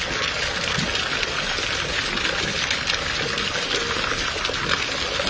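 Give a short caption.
Water splashing and running in a stock tank as a black bear bathes in it, pawing at a falling jet of water: a steady rush of water with frequent small splashes.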